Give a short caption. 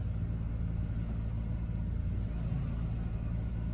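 Chevy 6.0 L Vortec V8 idling steadily.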